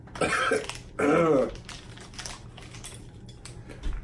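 A man laughing nervously in two short bursts, the second and louder one just over a second in, followed by a couple of seconds of faint small clicks.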